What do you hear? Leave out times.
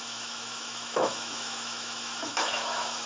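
Food sizzling hard in a frying pan, which the cook says is burning, while a utensil stirs it, with a few sharp clacks of metal on the pan.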